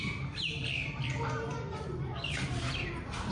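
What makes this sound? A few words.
bird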